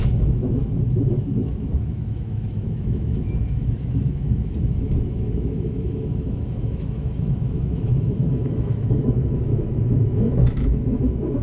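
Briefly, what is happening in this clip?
S-Bahn train running along the track, a steady low rumble heard from inside the carriage, with a couple of brief clicks.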